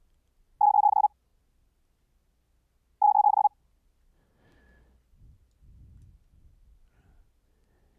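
Very fast Morse code (CW) practice tone, a whole word keyed at about 130 words per minute and regenerated by the sineCW plugin with shaped rise and fall. It comes as two short bursts of a pure tone near 800 Hz, each about half a second long, about two and a half seconds apart.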